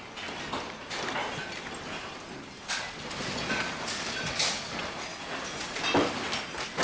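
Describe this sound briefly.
A magnitude 7.2 earthquake shaking a house.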